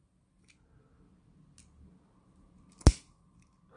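Hand wire cutters snipping through the insulation of a scrap wire to strip its other end: a couple of faint ticks, then one sharp snip about three seconds in.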